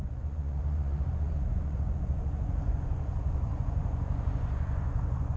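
Dodge Challenger Scat Pack's 6.4-litre HEMI V8 with its mufflers deleted, cruising at steady throttle with a steady low drone.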